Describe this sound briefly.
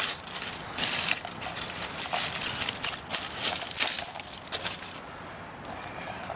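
Aluminium foil crinkling and a knife scraping and knocking in a steel frying pan as a foil-wrapped, coal-roasted game hen is opened and pulled apart.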